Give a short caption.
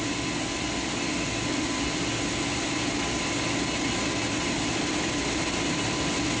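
PP melt-blown filter cartridge machine running: a steady rush of air like a large blower, with a low hum and a faint thin whine.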